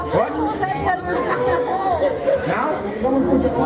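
Several people talking over one another in a large room: overlapping, indistinct chatter.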